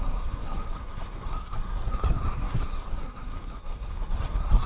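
Wind buffeting the microphone: an uneven low rumble that swells and drops, with a faint steady tone above it.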